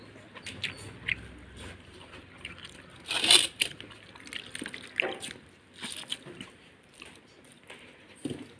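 A hand squeezing and stirring water-soaked rice (basi pakhala) in a steel bowl: scattered wet squishes and small splashes, the loudest about three and a half seconds in.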